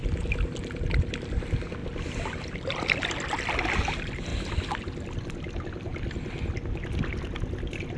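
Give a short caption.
Seawater trickling and splashing over a steady low hum.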